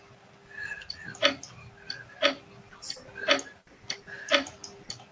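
Online drawing game's countdown timer ticking about once a second, five sharp ticks, the warning that the drawing turn is about to run out.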